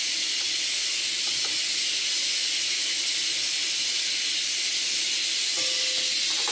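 A steady high hiss, with a few faint light clicks from handling the glass bowls while banana peels are dipped in egg and breadcrumbs.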